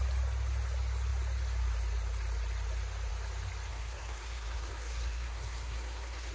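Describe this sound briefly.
Creek water pouring over a small weir, a steady rushing and splashing.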